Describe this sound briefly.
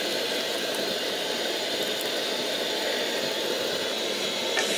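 Gravy boiling in a pan over a gas flame: a steady rushing noise.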